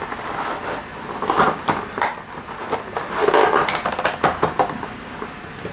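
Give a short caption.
A boxed model airliner being unpacked by hand: the box and packaging are handled, with scattered clicks, knocks and rustling.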